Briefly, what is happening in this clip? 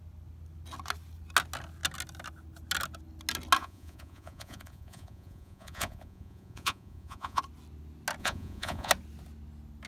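Hard plastic toy car body panels being pulled off and snapped into place, giving irregular sharp clicks and clacks, with a steady low hum underneath.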